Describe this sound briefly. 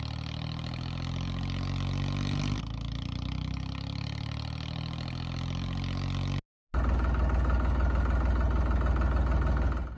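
Heavy engine running at idle in several spliced sections that change abruptly.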